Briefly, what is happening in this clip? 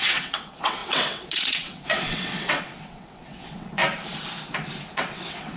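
Hand ratchet wrench clicking in short runs as bolts on a differential carrier are worked.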